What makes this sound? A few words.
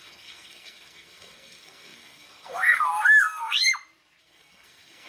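myna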